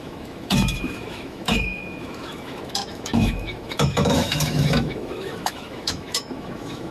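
Three sharp metallic clinks, each with a short high ringing, about a second apart, then a second of scraping rustle and a few lighter ticks.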